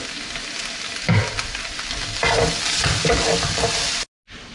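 Calamari stir-fry sizzling in a skillet, with a sharp knock a little over a second in. From about two seconds in, a wooden spatula scrapes and clatters against the pan as the food is stirred. The sound cuts off abruptly near the end.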